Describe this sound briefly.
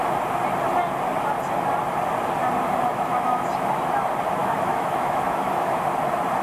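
Steady cabin noise inside a Boeing 737 in flight: the even rush of air along the fuselage and the drone of the jet engines, with no change in level.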